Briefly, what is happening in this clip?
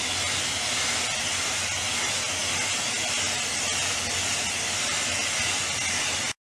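Slurry blasting nozzle jetting a water-and-abrasive mix onto a steel surface to strip rust.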